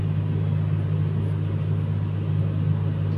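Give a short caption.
Steady low hum that holds level throughout, with no clicks or stitching rhythm standing out.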